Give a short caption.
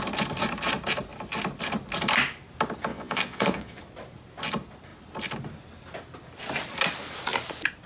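A ratchet clicking in quick runs as a car battery terminal clamp is tightened.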